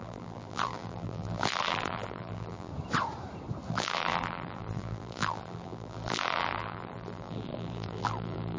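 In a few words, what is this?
whip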